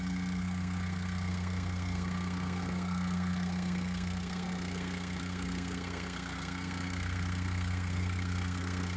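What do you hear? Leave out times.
Petrol-engined vibratory plate compactor running steadily as it compacts the sand base for paving slabs.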